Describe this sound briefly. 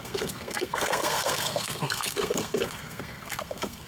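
Water splashing and sharp knocks in a canoe as a gillnet is hauled in and fish are worked out of it.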